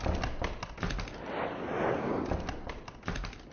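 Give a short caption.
Edited intro soundtrack of repeated rushing whooshes punctuated by heavy thuds and sharp hits.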